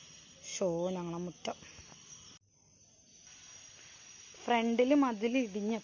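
Steady high insect chirring with a woman's voice over it; the chirring drops out for a moment about two and a half seconds in, then carries on.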